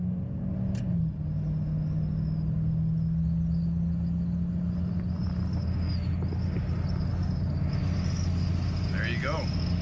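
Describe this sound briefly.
Inside the cab of a 1987 Chevrolet C20 pickup on the move: engine drone with wind and road noise, the wind noise from a very windy day.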